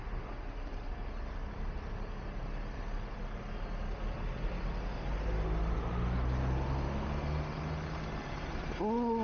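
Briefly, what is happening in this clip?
Road traffic passing on a town street.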